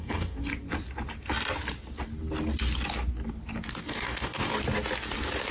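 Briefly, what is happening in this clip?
Close-miked eating sounds: chewing and crunching food, a sauce packet being torn open, and a foam takeout box and food wrapping being handled.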